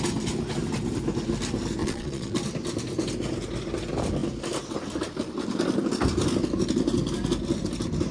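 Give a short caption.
Small wheels of a hand trolley rumbling and rattling over brick paving.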